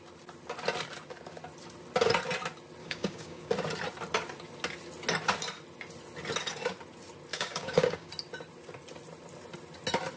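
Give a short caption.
Plastic containers and dishes clattering in a stainless steel sink as they are rinsed under a running kitchen tap.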